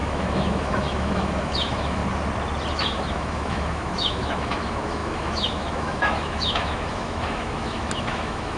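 A small bird chirping: short, high, falling chirps about once a second. Under them is the low, steady rumble of a diesel railcar approaching slowly.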